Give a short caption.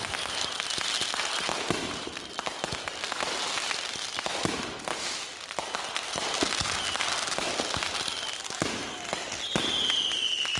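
Consumer fireworks grand finale: cakes firing a continuous volley of launch thumps, bangs and crackling bursts.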